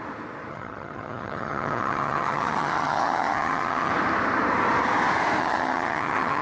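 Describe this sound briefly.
Lisunov Li-2's two nine-cylinder Shvetsov ASh-62 radial engines and propellers running.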